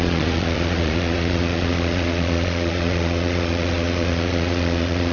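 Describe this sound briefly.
Small airplane's engine and propeller droning steadily, heard from inside the cabin.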